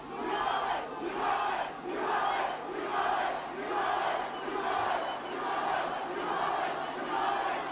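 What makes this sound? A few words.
crowd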